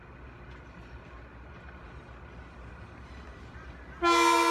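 Metro-North electric commuter train approaching with a low steady rumble, then a loud horn blast starting about four seconds in.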